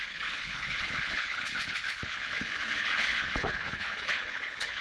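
Battery-powered toy trains running on a plastic track: a steady small-motor whir with scattered light clicks.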